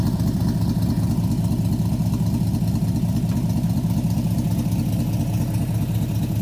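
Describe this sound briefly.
1974 Corvette's carbureted V8 idling steadily, with an even low exhaust pulse.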